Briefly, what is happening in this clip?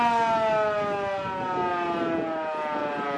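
A siren giving one long wail.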